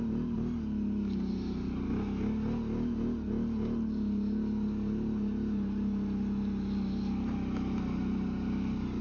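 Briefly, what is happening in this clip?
V-twin ATV engine running steadily under throttle, its pitch wavering a little as the revs rise and fall.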